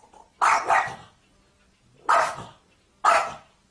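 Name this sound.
dog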